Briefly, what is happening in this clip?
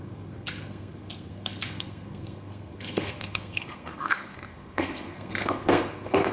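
Clear jelly slime being squeezed and worked in the hands, giving short wet crackles and squishes in several clusters.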